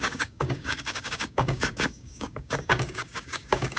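Soft, quick, irregular dabs and taps of a foam ink blending tool pressed onto a Distress Ink pad and against the edges of a card, with a brief lull midway.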